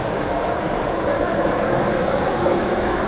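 Steady rush of riding along a road in traffic, with a faint hum of motors running under it.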